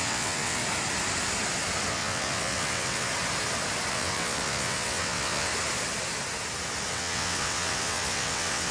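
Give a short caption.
Shizuku waterfall pouring steadily into its pool: an even rush of falling water that dips slightly in level a few times.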